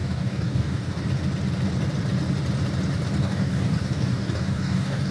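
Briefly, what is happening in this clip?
Harley-Davidson motorcycles' V-twin engines idling and running in slow traffic, heard from inside a car, with a few short knocks scattered through.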